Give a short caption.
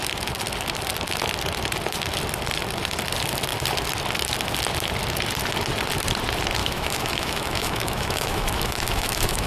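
Campfire of birch bark, twigs and split logs crackling as it catches, burning wet wood.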